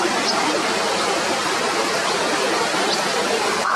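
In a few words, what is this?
wind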